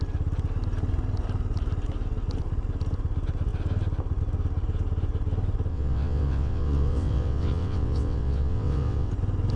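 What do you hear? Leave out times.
Yezdi Scrambler's single-cylinder engine running steadily as the motorcycle is ridden, with crunching and scraping from the tyres on a rough mountain road.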